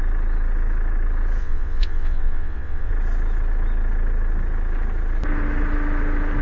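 A car driving, with a steady low engine and road rumble. There is a sharp click about two seconds in, and a steady hum joins the rumble about five and a half seconds in.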